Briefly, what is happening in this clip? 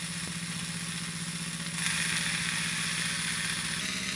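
Leafy greens with sliced potato and brinjal sizzling in hot oil in a metal karai.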